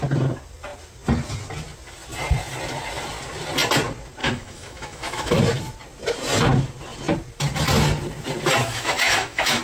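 Objects being moved about and set down on display shelves: a string of irregular knocks and clunks with rubbing and rustling between them.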